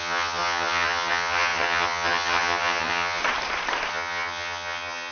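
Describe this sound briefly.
The last notes of violin and piano ring out and die away.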